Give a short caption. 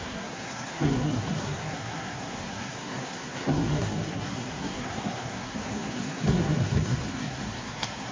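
Steady rain falling.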